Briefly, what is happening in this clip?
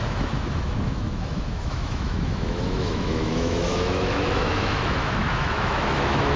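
Car driving slowly on wet city streets: a steady low rumble of engine and tyre noise.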